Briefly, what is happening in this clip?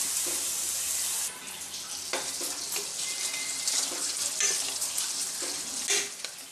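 Pieces of rita fish sizzling in oil and spice paste in a pan while a wooden spatula stirs them, with a few sharp scrapes against the pan.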